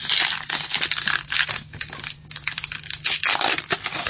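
Foil booster-pack wrapper crinkling and tearing in the hands, an uneven crackle that peaks in a louder flurry about three and a half seconds in.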